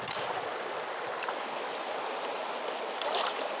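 Steady rush of river current flowing around a wading angler, with one short sharp noise just after the start.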